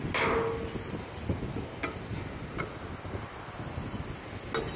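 Metal clanks from the steel latch hardware and hinged lid of a Baier BTSB rail tank car manway as it is unlatched and swung open. A loud clank with a short ring comes about a third of a second in, then a few light clicks, and a sharp knock near the end.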